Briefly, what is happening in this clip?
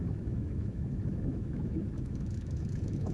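Wind buffeting the microphone on an open boat: a steady, loud low rumble, with faint light ticks above it.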